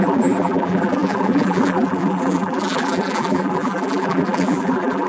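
Steady background hiss picked up by an earphone microphone on a video call, with a few faint clicks.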